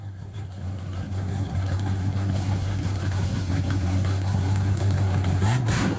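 Car engine idling with a steady low rumble that fades in, then revved up and down sharply near the end.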